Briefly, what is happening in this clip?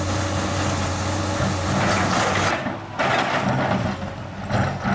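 Komatsu PC200 hydraulic excavator's diesel engine running steadily under load, with repeated scraping, knocking and clattering as the bucket tears up and moves broken chunks of old asphalt.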